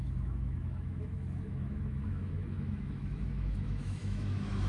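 A motor vehicle's engine running steadily with a low hum, growing louder near the end.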